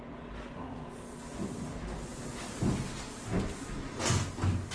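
A hand patting and knocking on a newly installed granite countertop: five or so dull knocks in the second half.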